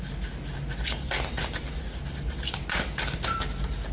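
Tarot cards being handled: a scattering of faint, light clicks and flicks of card stock over a low room hum.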